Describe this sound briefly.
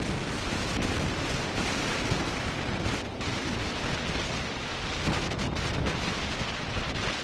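Wind noise rushing over an action camera's microphone on a moving motorcycle, a 2005 BMW K1200S, with engine and road noise mixed in underneath.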